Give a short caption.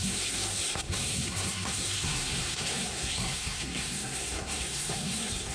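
Garlic, onion and tomato sizzling in hot oil in a steel wok, stirred and turned with a metal spatula that knocks now and then against the pan.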